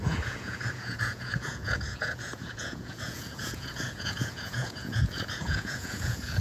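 French bulldog puppy panting close by: rapid, irregular short breaths, several a second.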